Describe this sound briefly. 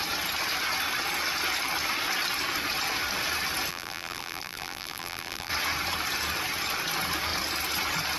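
Steady hiss of heavy rain on a vehicle's windshield and body, heard from inside the moving vehicle, with a low rumble underneath.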